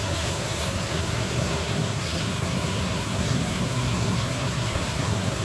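Steady outdoor background noise with a constant low engine-like hum, as of motorbike traffic, and a few faint, short high chirps.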